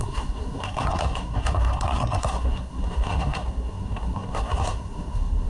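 Typing on a computer keyboard: a quick run of keystrokes that stops about four and a half seconds in.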